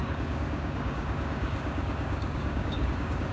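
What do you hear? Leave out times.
Steady low rumble of an engine or machinery running, even and unbroken, with a couple of light clicks.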